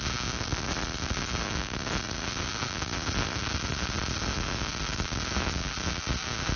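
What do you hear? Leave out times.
MIG welder arc on steel square tubing, laying a bead along a mitred corner joint.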